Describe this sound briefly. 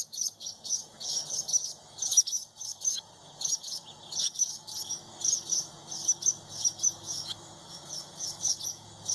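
Small birds chirping continuously, a dense run of short, high, irregular chirps.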